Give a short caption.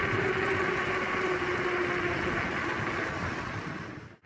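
Gunai MX25 electric enduro bike's motor whining steadily over tyre and wind noise while riding.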